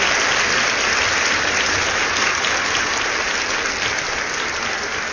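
Audience applauding, the clapping slowly fading away.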